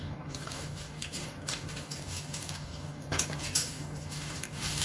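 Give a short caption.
Close-miked eating sounds: wet chewing and slurping of spaghetti.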